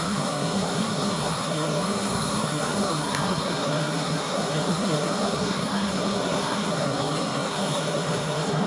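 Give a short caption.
TIG welding arc burning steadily with a constant hum and hiss as Hastelloy filler rod is fed into cut-out cracks on a preheated, red-hot cast heat-resistant steel turbine blade.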